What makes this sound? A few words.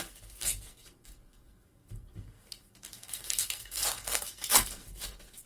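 pack wrapper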